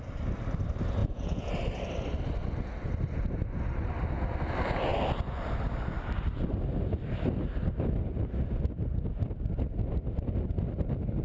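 Wind buffeting the camera's microphone in a steady low rumble, with a louder swell of broader noise around the middle.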